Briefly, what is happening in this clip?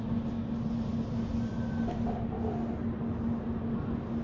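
Rajdhani Express passenger train running through a station, heard from aboard: an even rumble of wheels on track with a constant hum.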